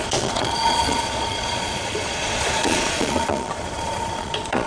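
Air-filled shock absorbers of a Permobil F3 power wheelchair giving a dull creaking as the suspension flexes under shifting weight, heard as a few scattered, irregular clicks and creaks. The owner links the noise to the shocks' rubber seals having been off for a long time.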